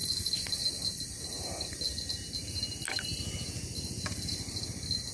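Steady high-pitched chorus of insects, crickets among them, from the vegetation along a muddy riverbank, with a single sharp click about three seconds in.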